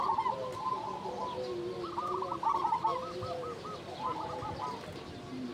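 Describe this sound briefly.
Zebra dove (perkutut) cooing: repeated phrases of rapid, rolling staccato coos, one after another with short gaps, with lower, softer coo notes underneath.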